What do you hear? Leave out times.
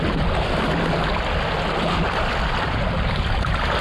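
Steady rushing of wind and lapping lake water, with a few faint light knocks from handling the cardboard box and fish.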